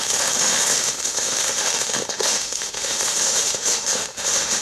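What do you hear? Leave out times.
Plastic poly mailer bag crinkling and rustling in the hands as it is worked and pulled open, with irregular sharp crackles.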